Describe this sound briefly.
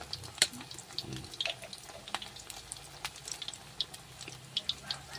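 Battered tugnos (tiny fish in egg and cornstarch batter) frying in hot oil in a wok: a steady sizzle with many sharp, irregular crackles and pops.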